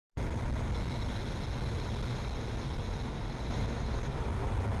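Wind rushing over the camera microphone on a Yamaha NMAX 155 scooter cruising at about 100 km/h, a steady heavy rumble with the scooter's engine running beneath it. It cuts in suddenly just after the start.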